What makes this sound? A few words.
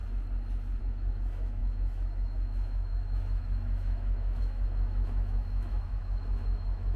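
diesel locomotive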